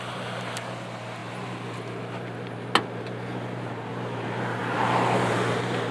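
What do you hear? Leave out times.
Steady low hum of an idling car engine.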